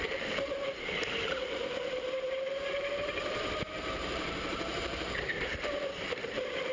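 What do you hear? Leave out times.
Electric indoor go-kart running at speed: the motor's whine climbs in pitch as the kart accelerates and drops back into the corners, over a steady rough rolling noise.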